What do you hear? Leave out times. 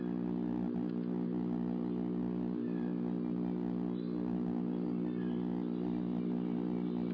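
A loud, steady hum made of many even tones, unchanging throughout.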